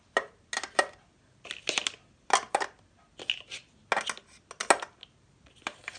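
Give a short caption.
Plastic Donga Jetty highlighters being set one by one into a clear acrylic compartment organizer: scattered clicks and clatters of plastic on hard plastic.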